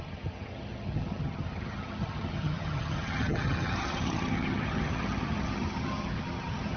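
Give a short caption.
A road vehicle passing.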